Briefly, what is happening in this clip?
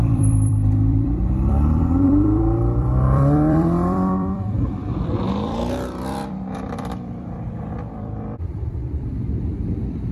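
A car engine revving and accelerating hard.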